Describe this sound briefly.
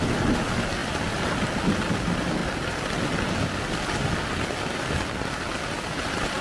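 Heavy rain falling steadily on a tent, heard from inside, with a few low rumbles.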